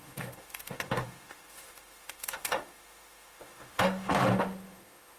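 Scissors snipping and a plastic liquid-sauce sachet crinkling in the hand in short bursts, then two loud knocks close together near the end, with a short low ring, as the scissors are set down on the glass surface.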